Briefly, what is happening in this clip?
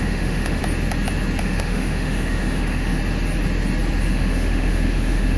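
Mercedes-Benz C230 (W203) engine idling steadily, heard from inside the cabin, while it warms the 7G-Tronic 722.9 transmission fluid toward 45 °C for the fluid level check.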